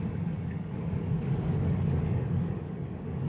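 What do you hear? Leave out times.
Steady low road and tyre rumble inside the cabin of a Tesla Model 3 as it speeds up under throttle.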